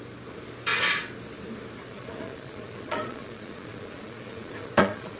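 Metal woks and pots clanking against a gas range and counter: a short scraping clatter about half a second in, a lighter clank in the middle, and a sharp, loud clank near the end, over a steady background hum.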